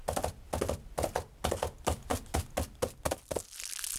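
Foley horse hoofbeats on soft ground, made by striking two hand-held cups on a cloth-covered pad: muffled strikes in double beats about twice a second, like a trotting horse. They stop about three and a half seconds in, and a faint crinkle of plastic film follows near the end.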